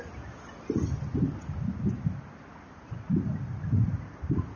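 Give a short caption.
Irregular low thumps and rumbles of a handheld phone being carried by someone walking, in two bunches, over faint street noise.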